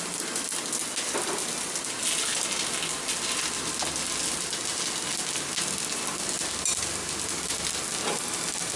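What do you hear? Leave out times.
Paniyaram batter balls frying in oil in a cast-iron paniyaram pan, sizzling steadily, with frequent sharp clicks of a skewer tapping and scraping the pan as the balls are turned.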